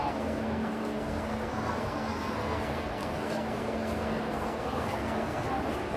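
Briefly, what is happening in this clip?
Crowd of visitors chattering: a steady din of many overlapping voices, with a faint low hum underneath.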